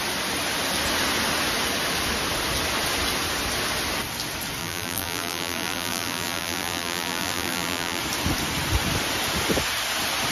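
Steady, heavy hurricane rain falling. A few short, low thumps come in the last couple of seconds.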